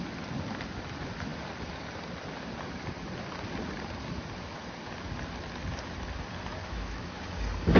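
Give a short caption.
Heavy rain pouring steadily during a thunderstorm.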